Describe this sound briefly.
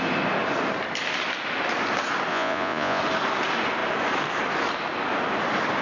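Ice hockey play: a steady hiss of skates on the ice.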